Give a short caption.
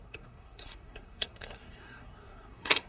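Small steel parts of an opened Sargent mortise lock body clicking and tapping against each other and against a screwdriver as it is worked on by hand. The clicks are irregular and sharp, over a steady low rumble.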